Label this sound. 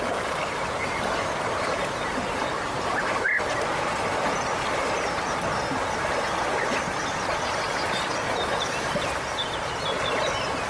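bird calls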